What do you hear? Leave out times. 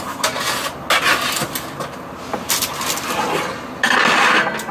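Kitchen pans and utensils being handled on a counter: a series of clinks and knocks.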